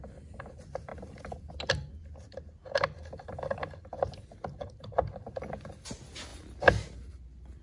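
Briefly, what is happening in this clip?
Steel shift drum and shift forks being wiggled by hand into a Polaris Ranger 570 transmission case: scattered metal clicks, clinks and rubbing as the parts seat.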